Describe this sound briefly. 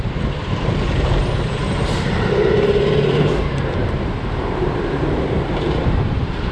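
City road traffic heard from a bicycle riding among cars and buses: engines running and vehicles passing, with steady wind noise on a handlebar-mounted action camera's microphone.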